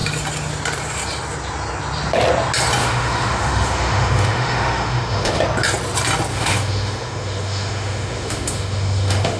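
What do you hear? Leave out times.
A metal spoon clinks and scrapes against a stainless steel bowl and a plastic tub as crispy fried chicken skin is spooned across.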